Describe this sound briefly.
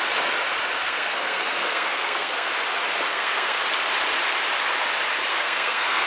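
Shallow surf washing over the sand at the water's edge: a steady rushing hiss.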